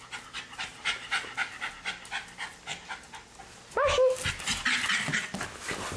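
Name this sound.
dog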